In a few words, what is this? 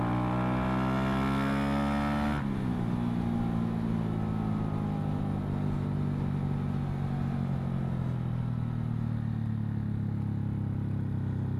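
motorcycle engine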